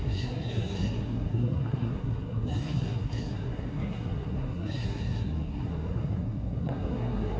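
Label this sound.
bird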